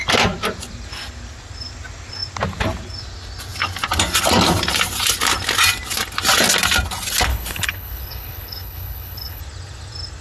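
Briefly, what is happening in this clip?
Furrion RV microwave running with a steady hum, a unit that runs but does not heat.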